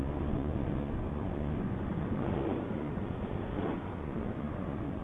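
Big Boy TSR 250 motorcycle cruising at a steady speed: a steady engine drone mixed with wind and road noise on the rider's microphone.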